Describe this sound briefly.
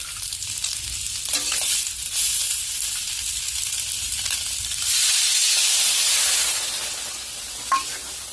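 Small fish sizzling as they fry in a kadhai, with a steel spatula scraping against the pan now and then.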